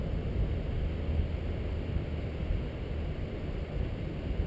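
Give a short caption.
Wind rushing over the microphone of a harness-mounted camera in paraglider flight.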